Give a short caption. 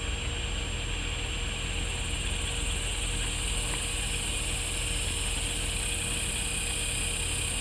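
Steady droning hum with a high hiss, unchanging throughout.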